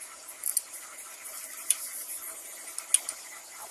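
A steel spoon clicking faintly against a plate a few times as thick rabri is spooned over fried bread slices, over a low steady hiss.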